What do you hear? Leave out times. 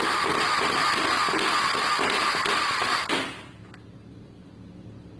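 Crosman Pulse M70 fully automatic airsoft gun firing plastic BBs in three long bursts of rapid, evenly spaced clicks.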